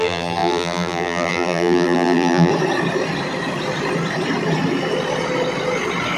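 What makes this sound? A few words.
backhoe loader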